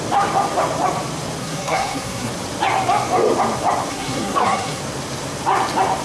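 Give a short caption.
A dog barking repeatedly in short, uneven runs of barks.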